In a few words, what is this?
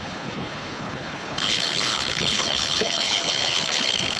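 fishing reel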